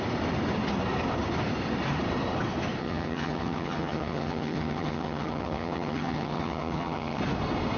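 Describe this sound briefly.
Container freight wagons rolling steadily through a level crossing, wheels clattering over the rail joints.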